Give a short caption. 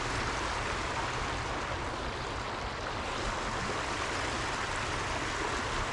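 Running stream water: a steady rushing hiss with a low rumble underneath.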